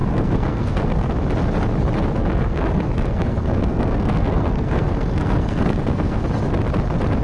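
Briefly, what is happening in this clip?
Loud rushing and rumbling of passenger coaches running close alongside at speed, heard from a moving train with wind buffeting the microphone.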